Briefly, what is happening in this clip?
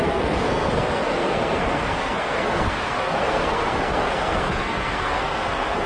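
A fast, rocky mountain river rushing over rocks and rapids: a steady, even rush of water.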